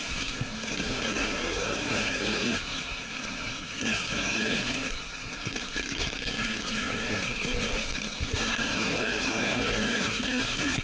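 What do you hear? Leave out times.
KTM EXC enduro motorcycle engine ridden hard off-road, its revs rising and falling again and again, with frequent knocks and clatter from the bike over rough ground.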